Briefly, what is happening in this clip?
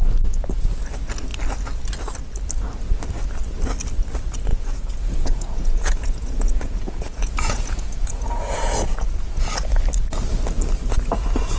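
A person chewing and biting food at close range, eating boiled egg and vegetable soup with chopsticks, picked up by a clip-on microphone on her shirt. Small clicks run throughout.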